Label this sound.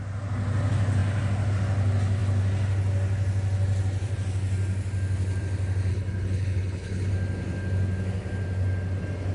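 freight train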